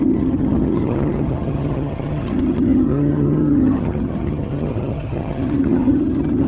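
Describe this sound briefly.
Enduro motorcycle engine being ridden hard over a dirt trail, its pitch climbing and dropping again and again as the throttle opens and closes and the gears change.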